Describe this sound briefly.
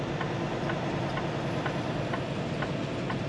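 Semi truck's diesel engine running at low speed, heard from inside the cab.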